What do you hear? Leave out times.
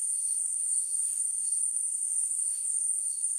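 Night crickets trilling in one steady, unbroken high drone.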